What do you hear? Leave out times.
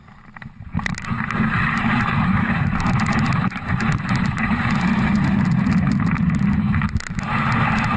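Dog sled running over snow: a steady rumble of wind buffeting the sled-mounted microphone, with the runners hissing and scraping on the snow.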